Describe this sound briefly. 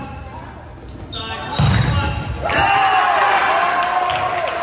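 A volleyball being struck again and again during rallies, each hit a sharp smack echoing around a large gym, with players and spectators shouting in between.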